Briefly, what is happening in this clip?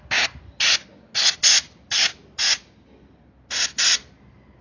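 Compressed-air blow gun fed by a homemade compressor, fired in short hissing blasts at a graphics card's heatsink to blow out dust. Nine quick blasts come in rapid runs.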